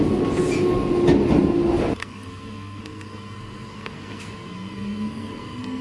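Train running noise heard from inside a JR Hokkaido 733 series electric multiple unit pulling into a station. A loud rumble drops off abruptly about one and a half seconds in to a quieter running hum, with a faint rising whine near the end.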